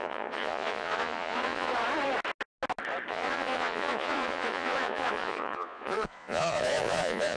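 A man's voice coming over a CB radio receiver, garbled and distorted so the words can't be made out, dropping out completely for a moment about two and a half seconds in. The transmission isn't sounding right: the operator suspects the talker is too close to his microphone, a fault, or other stations coming down on the channel.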